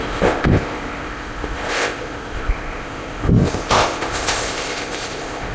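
Sealed cardboard trading-card boxes being picked up and set down on a table: a handful of scattered knocks and taps, the sharpest about four seconds in.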